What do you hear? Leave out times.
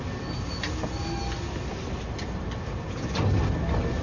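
Hankyu 3300-series resistance-control train running on the Sakaisuji subway line.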